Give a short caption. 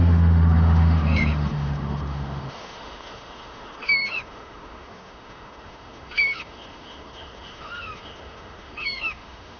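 Variable oystercatchers giving short piping calls again and again over waves washing across rocks.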